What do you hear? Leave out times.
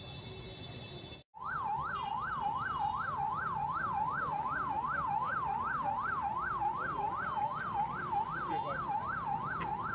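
Police car siren in a fast yelp.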